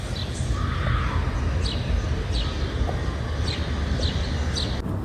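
Small birds chirping: short, high chirps that slide downward, repeating about twice a second over a low background rumble. The chirps stop suddenly about four and a half seconds in.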